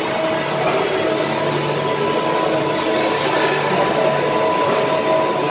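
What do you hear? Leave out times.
Mazak Integrex 200-IV turning and milling centre machining: the main spindle turns the chucked workpiece while a small tool in the milling spindle cuts at its centre.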